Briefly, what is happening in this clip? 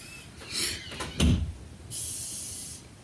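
A pencil scratching across paper in several short curved strokes while rainbow arcs are drawn.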